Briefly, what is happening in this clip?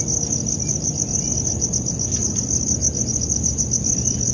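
Crickets chirping, a continuous rapid high trill, over a low background rumble.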